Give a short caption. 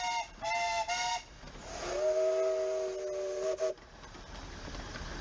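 15-inch gauge steam locomotive running, close up on its pipework, with a steady rush of running noise.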